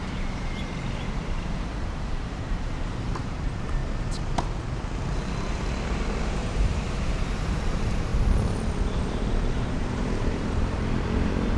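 Steady low outdoor rumble, with two short sharp knocks close together about four and a half seconds in.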